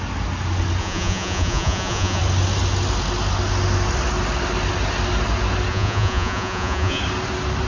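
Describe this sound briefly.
City street traffic.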